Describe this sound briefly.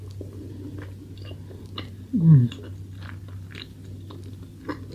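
A person chewing and crunching fast food close to the microphone.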